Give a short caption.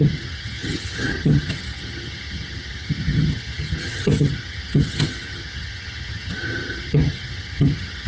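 Hands pressing and lifting small clear rubber-stamping stamps on cardstock: about ten short, light taps and knocks spread unevenly, with faint handling noise between them.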